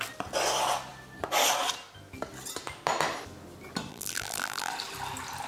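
Kitchen work: a few short scrapes and rubs on the counter, then a steady rush of running tap water from about four seconds in.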